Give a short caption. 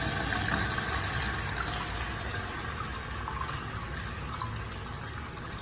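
Kohler Dexter urinal flushing from its chrome flush valve: water rushing through the bowl with a hissing whine that slowly fades.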